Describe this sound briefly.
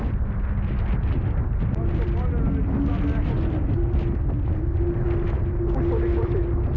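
Wind buffeting the microphone and water rushing past the hull of a Diam 24 trimaran sailing fast, with a steady hum underneath that steps up and down in pitch.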